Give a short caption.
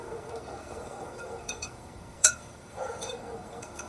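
A metal spoon scraping and tapping against a glass bowl as chocolate cookie crumbs are shaken out into small metal springform pans, with scattered sharp clinks, two of them much louder than the rest.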